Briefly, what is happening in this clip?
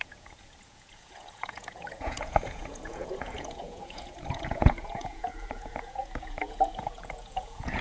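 Muffled underwater bubbling heard through an underwater camera.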